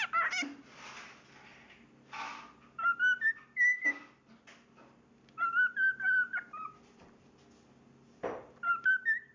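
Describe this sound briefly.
Cockatiel whistling short runs of random notes that slide up and down in pitch, with a few sharp clicks in between.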